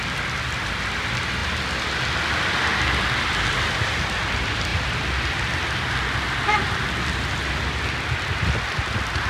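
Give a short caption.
Heavy rain falling steadily on the road and pavement, with cars passing on the wet road and a low rumble that swells and fades as they go by.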